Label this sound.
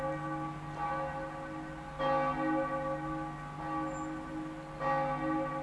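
bell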